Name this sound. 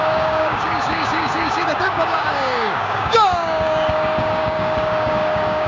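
commentator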